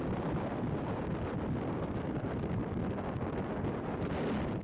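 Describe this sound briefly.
Loud, steady rush of wind buffeting the microphone, mixed with road noise from a car driving at freeway speed.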